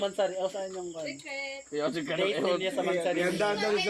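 People talking, over a steady high-pitched drone of crickets.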